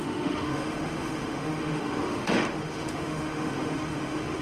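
A vehicle engine idling with a steady hum, and a single sharp knock about halfway through.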